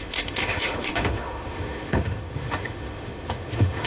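Hand-twisted spice mill grinding salt and pepper over a bowl: a run of quick grinding clicks, about five a second, for the first second or so. A single sharp knock follows about two seconds in.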